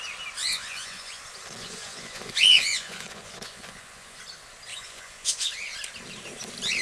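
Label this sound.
bird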